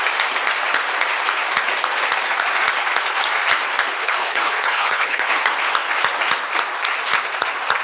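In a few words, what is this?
audience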